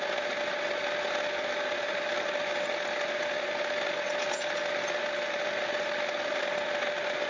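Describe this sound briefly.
Metal lathe running steadily with a constant whining hum.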